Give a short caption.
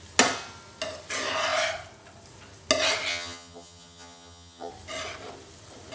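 A spatula stirring and tossing basmati rice with mint leaves in oil in a non-stick frying pan, with a faint sizzle underneath.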